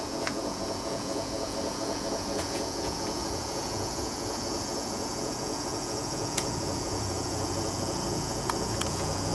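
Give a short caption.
Cicadas buzzing outside in a steady, high-pitched drone.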